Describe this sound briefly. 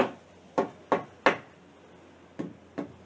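Hammer blows on wood framing, six sharp strikes.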